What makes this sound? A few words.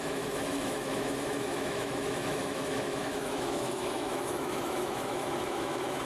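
cremation furnace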